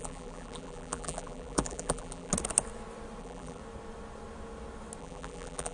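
Computer keyboard keys being typed, faint, in short scattered runs of keystrokes with pauses between, over a low steady hum.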